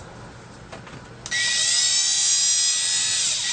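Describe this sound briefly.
Cordless drill backing screws out of an RV air conditioner's ceiling return grille. The motor whines in three runs.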